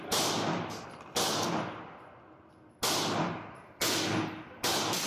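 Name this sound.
gunshot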